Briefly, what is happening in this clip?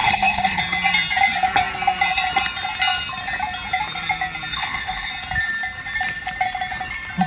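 Many cowbells on grazing alpine livestock clanking and ringing together.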